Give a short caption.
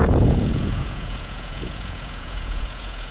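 Recovery truck's engine running steadily to drive its lorry-mounted crane as it hoists a car onto the flatbed.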